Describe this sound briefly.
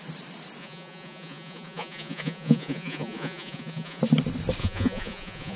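Steady high-pitched insect chorus.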